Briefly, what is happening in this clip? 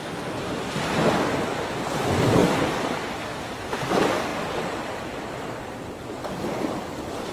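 Ocean surf washing onto a beach.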